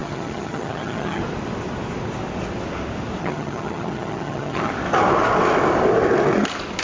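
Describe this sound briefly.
Skateboard wheels rolling steadily over tiled pavement.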